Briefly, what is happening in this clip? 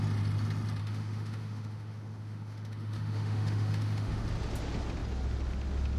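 Military trucks driving past, engines running with a steady low drone and road noise.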